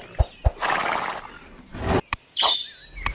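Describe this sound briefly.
Separate animal calls cut one after another, with brief silent gaps.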